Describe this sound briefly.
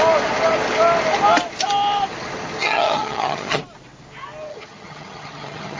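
Military Humvee engine running steadily, with men's voices over it at times. The sound breaks off abruptly with a click several times.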